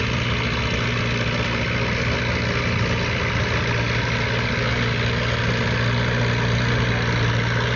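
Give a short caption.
Antique farm tractor engine running steadily with a deep, even hum.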